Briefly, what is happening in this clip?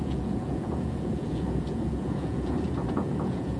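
Inside an ICE high-speed train running at speed: a steady low rumble of wheels on rails, with faint scattered clicks.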